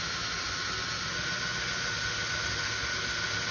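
Handheld power drill running steadily, its bit boring a hole down through a small piece of wood: an even hiss with a faint high whine.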